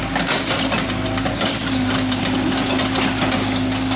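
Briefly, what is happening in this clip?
Crawler excavator's diesel engine running steadily under load while it digs, with frequent sharp knocks and clanks from the bucket and boom working the soil.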